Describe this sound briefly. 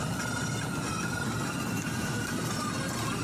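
Children's battery-powered ride-on toy jeep driving over asphalt: hard plastic wheels rumbling and crunching, with the thin whine of its electric gear motor.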